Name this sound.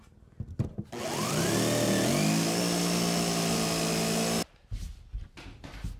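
power drill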